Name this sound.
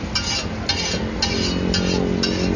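spatula on griddle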